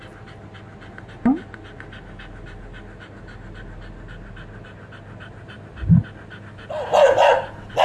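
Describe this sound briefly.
A dog panting steadily.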